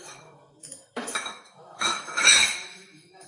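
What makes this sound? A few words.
kitchen utensils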